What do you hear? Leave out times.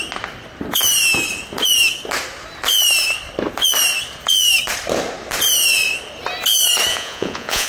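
Whistling fireworks going off in quick succession: more than a dozen sharp cracks, each joined to a short, high whistle that drops slightly in pitch.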